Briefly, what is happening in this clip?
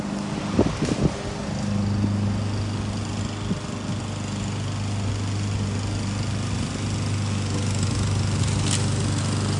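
Honda walk-behind push mower's single-cylinder engine running steadily under load as it cuts thick grass, heard from across the street.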